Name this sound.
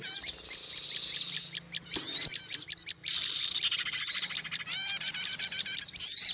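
songbirds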